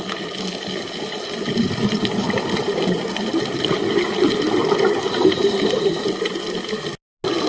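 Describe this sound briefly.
Underwater ambience picked up by a camera in its housing: a steady hiss.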